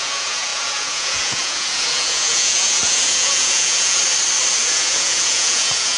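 Steady, loud hiss of rushing noise that grows slightly louder about two seconds in, with a few faint knocks.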